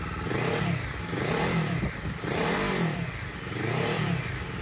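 Honda CB500X parallel-twin engine in a CRF500L build, running on its first start-up and revved four times. Each throttle blip rises and falls in pitch and drops back to idle between.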